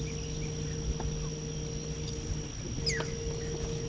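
Steady low electric hum of a bow-mounted trolling motor, which cuts out briefly about two and a half seconds in and then resumes. A few faint bird chirps sound over it.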